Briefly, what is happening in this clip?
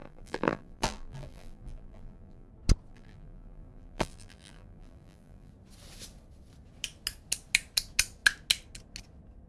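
Sharp clicks and soft taps close to ASMR microphones.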